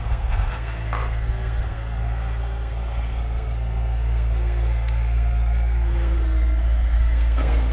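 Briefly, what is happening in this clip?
An electric RC plane's brushless motor and propeller (a SunnySky X2212 1400kv with an 8x4 prop) whining faintly in flight overhead.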